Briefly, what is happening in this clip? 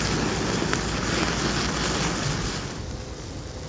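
Caul-fat-wrapped stuffed steak sizzling on a hot grill grate over a wood fire.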